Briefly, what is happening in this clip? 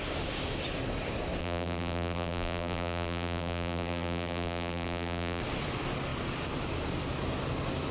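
Loud, steady din of a ship's engine room: diesel machinery and ventilation running together, with a constant low hum under a dense mechanical roar.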